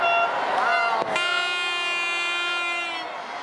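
A horn sounding one steady note for about two seconds, then starting again near the end, over crowd voices and whoops.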